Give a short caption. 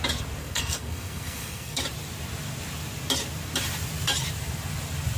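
Metal spatula scraping and clanking against a steel wok as noodles and vegetables are stir-fried, over a steady sizzle.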